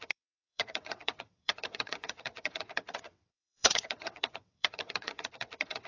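Rapid computer-keyboard typing: several runs of quick key clicks broken by short pauses, timed to on-screen text being typed out.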